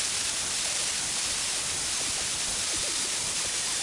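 Angle grinder's abrasive disc grinding a steel rebar blank: a steady, high rushing noise with no break.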